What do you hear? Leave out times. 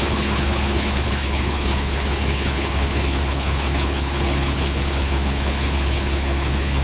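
A Cessna 172R's four-cylinder Lycoming engine and propeller drone steadily, heard inside the cabin.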